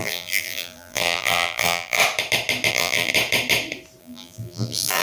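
Fork beating pancake batter in a bowl: quick clicking taps against the bowl, about five a second, for a few seconds, with a louder clatter near the end.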